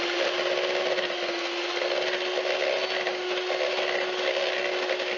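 Electric hand mixer running at a constant speed with a steady motor whine, its beaters whisking eggs into choux pastry dough in a plastic bowl.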